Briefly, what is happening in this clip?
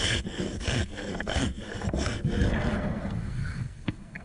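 Water sloshing and bubbling around a diver's camera as it goes under the lake surface, with loud, muffled, rumbling bursts of scuba exhaust bubbles.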